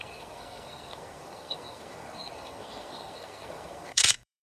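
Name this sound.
birds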